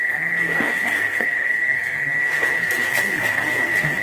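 A steady high tone held at one unchanging pitch, over faint murmured voices and a few light knocks.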